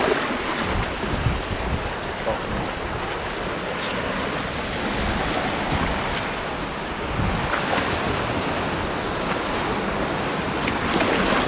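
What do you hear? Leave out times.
Sea waves washing onto a sandy beach, with wind buffeting the microphone in low rumbles.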